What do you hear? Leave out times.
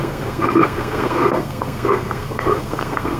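A crisp tortilla chip (Paqui ghost pepper chip) being bitten and chewed with the mouth open.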